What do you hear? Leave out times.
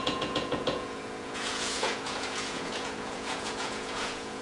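Scooping powdered sugar and peanut butter by hand: a measuring cup scraping in a plastic sugar bag and knocking against a glass mixing bowl, and a spoon scraping in a peanut butter jar.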